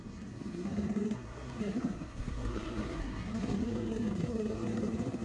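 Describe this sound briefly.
Yamaha YZ250X two-stroke single-cylinder dirt bike engine revving up and down continually under the rider's throttle on a rough trail, its pitch rising and falling with each blip.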